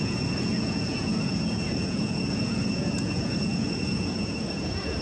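Steady, high-pitched insect chorus, holding one unbroken tone, over faint outdoor background noise.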